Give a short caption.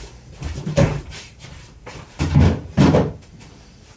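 Kitchen handling noises: a string of irregular knocks and thumps from cupboards and containers being moved about.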